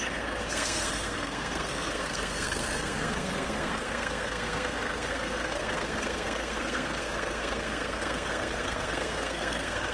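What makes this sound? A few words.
truck engine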